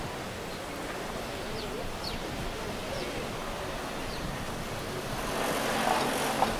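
Outdoor street ambience: a steady background hiss with a few short high chirps, and a swell of passing noise that builds and peaks about five and a half seconds in.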